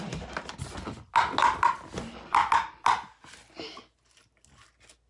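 Handling noise: a handful of sharp knocks and clicks in two quick clusters, as plastic slime containers are picked up and moved about on a wooden floor.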